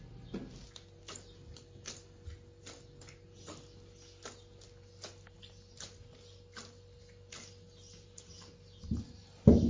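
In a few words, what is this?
bird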